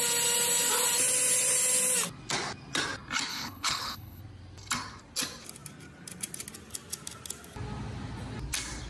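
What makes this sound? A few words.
wooden parts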